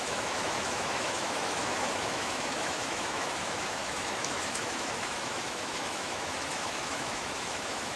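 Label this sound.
rain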